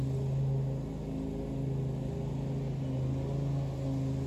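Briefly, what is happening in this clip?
Kawasaki FR691V V-twin engine of a Toro Titan HD zero-turn mower running steadily under mowing load, its level rising and falling a little as the mower moves around the lawn.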